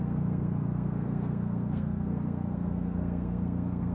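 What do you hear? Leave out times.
A steady low hum that slowly grows louder, with a few faint ticks.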